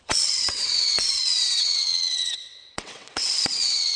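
Winda 'B2 Bomber' 36-shot, 500 g firework cake firing. Shots go off with sharp reports, three in the first second or so and three more about three seconds in. Each burst of firing carries a high, shrill whistle that falls slowly in pitch and lasts about two seconds.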